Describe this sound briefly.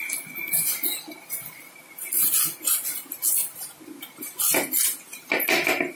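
Steel spoon clinking and scraping on ceramic dishes as sauce is spread.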